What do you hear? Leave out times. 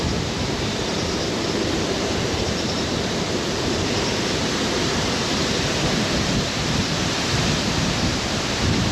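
Wind buffeting the camera microphone: a steady rumbling noise.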